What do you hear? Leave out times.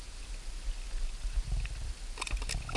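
Low, surging rumble of water and wind around a sit-on-top kayak at sea, heard close on the mounted camera.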